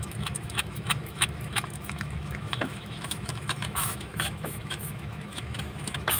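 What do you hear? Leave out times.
Kitten chewing and tearing at a piece of raw chicken: faint, irregular little clicks and smacks over a steady low hum.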